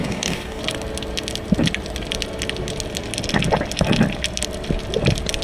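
Underwater sound picked up by an action camera in its waterproof housing: a dense crackle of sharp clicks, with muffled low thumps every second or so and a steady low hum underneath.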